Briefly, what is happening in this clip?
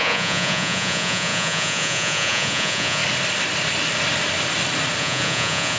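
1948 Chevrolet Fleetmaster's straight-six engine running steadily with no hood over it.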